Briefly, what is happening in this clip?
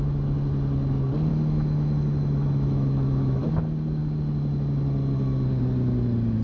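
Inline-four engine of a 2008 Yamaha R1 through a TOCE aftermarket exhaust, heard on board. The engine note falls as the bike slows, with two short jumps up in pitch along the way.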